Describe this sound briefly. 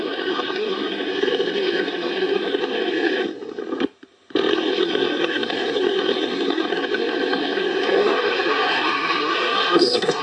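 Echo CS-440 EVL two-stroke chainsaw engine running, its pitch falling and rising as it is throttled up and down.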